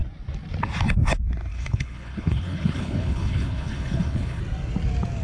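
Wind rumbling on the microphone, with a cluster of sharp clicks about half a second in.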